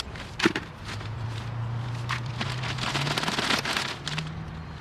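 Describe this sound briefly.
Potting soil being rustled and scraped by gloved hands in a plastic plant pot.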